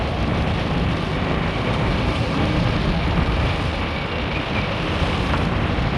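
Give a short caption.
Steady road traffic noise: car and motorcycle engines and tyres on a busy street, heard while moving along the road.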